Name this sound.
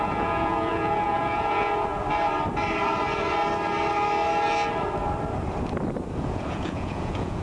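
train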